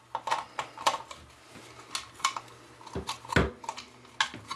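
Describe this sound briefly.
Irregular light clicks and rattles of a plastic GFCI outlet and its metal mounting screws being handled.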